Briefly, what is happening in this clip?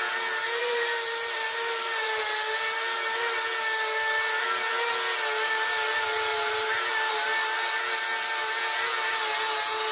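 Electric grinder running with a steady high whine over a gritty hiss, grinding the mill scale off a quarter-inch steel plate.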